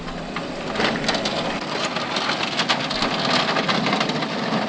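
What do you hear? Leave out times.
Electric Crazy Cart driving on a rough, leaf-strewn driveway: its small hard wheels crunch and crackle over grit and dry leaves, with many small clicks, under the whir of its new 36-volt electric motor.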